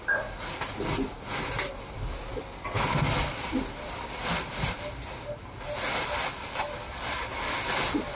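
Rustling with scattered light knocks and snaps, the loudest a short burst a little over two and a half seconds in, and denser rustling through the second half.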